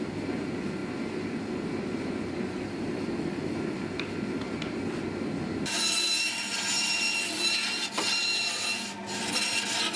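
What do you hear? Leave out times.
A steady low mechanical hum for most of the stretch.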